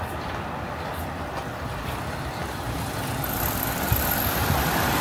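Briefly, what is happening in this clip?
A motor vehicle passes close by.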